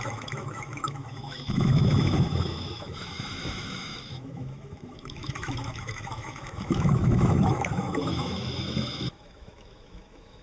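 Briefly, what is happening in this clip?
A scuba diver breathing underwater through a regulator.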